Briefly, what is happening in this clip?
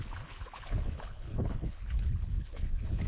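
Wind rumbling on the microphone, with splashing from a hooked fish thrashing at the water's surface.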